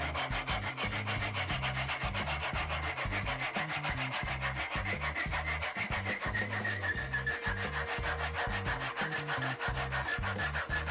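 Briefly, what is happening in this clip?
Woodworking hand saw, its blade burred by striking it with a file, sawing through a steel nail that sticks out of a wooden board.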